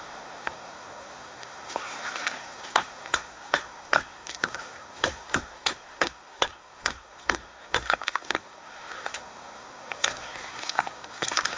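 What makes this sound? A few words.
batoning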